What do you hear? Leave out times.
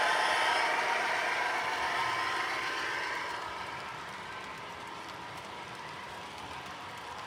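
O-gauge three-rail model passenger train running on metal track: the steady rolling clatter of wheels and cars, swelling and fading as the train passes.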